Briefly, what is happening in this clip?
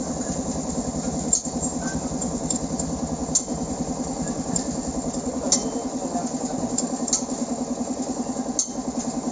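A motorcycle engine idling steadily, with scattered sharp metallic clicks from hand tools on the engine casing.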